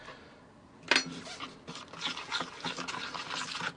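Wooden spoon stirring thick chocolate cake batter and milk in a bowl: a knock about a second in, then faint, irregular wet squishing and scraping as the milk is worked in and the lumps are mixed out.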